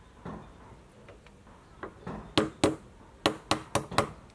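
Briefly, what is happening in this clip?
Cooked mud crab shell cracking and snapping as it is pulled apart by hand.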